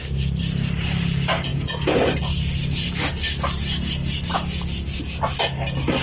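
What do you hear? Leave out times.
Electric water pump running: a steady motor hum under a fast, even rasping rhythm.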